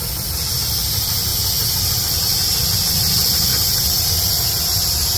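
Small toy quadcopter drone hovering, its propellers and motors making a steady high-pitched buzz.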